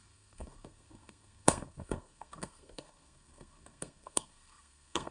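Scattered light clicks and taps of cardboard jigsaw puzzle pieces being handled and pressed down on a table, the loudest a sharp tap about one and a half seconds in.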